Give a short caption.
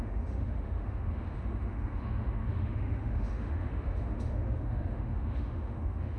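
Cat crunching dry kibble, faint crisp clicks over a steady low outdoor rumble.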